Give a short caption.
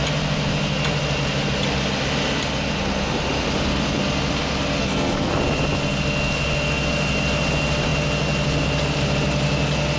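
Engines of slipform curb machines running steadily as they extrude concrete curb, a constant mechanical drone with a pitched hum.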